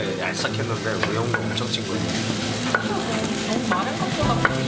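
Fried rice sizzling on a hot stone griddle while two wooden spatulas stir and scrape it in quick, irregular strokes.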